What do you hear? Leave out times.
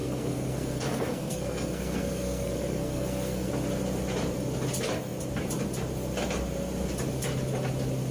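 Sumitomo S265 excavator's diesel engine running steadily, heard from the operator's cab.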